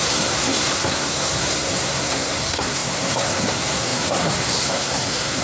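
Onion and tomato-puree masala sizzling in hot oil in a non-stick kadhai, stirred with a wooden spatula, as pieces of fried chicken are tipped into it from another pan. A steady sizzle with scattered small clicks.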